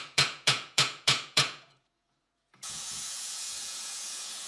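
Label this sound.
hammer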